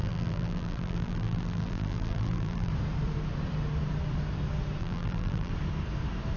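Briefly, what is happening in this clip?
Steady city road traffic noise rising from the street below, with a constant low hum.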